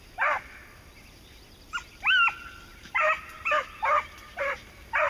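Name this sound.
dog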